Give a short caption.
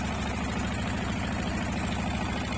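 A river boat's engine running steadily at an unchanging speed, a loud low drone.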